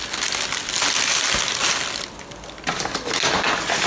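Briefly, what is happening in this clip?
Gift bag and tissue paper rustling and crinkling as they are handled, in uneven bursts.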